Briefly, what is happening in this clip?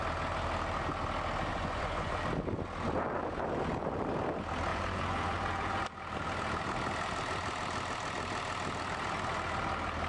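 2004 New Holland TS115A tractor's diesel engine running, a steady low engine note with stretches of rougher, louder noise over it.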